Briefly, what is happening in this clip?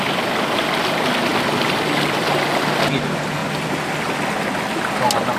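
Floodwater moving through a flooded street, a steady noise of water, with a faint low motor hum underneath.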